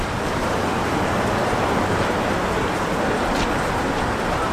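Steady noise of city street traffic, an even rumble and hiss with no siren or horn.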